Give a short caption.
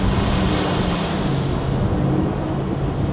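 Jet ski engine running steadily as the craft speeds by.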